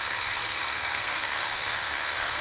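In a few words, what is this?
cordless ratchet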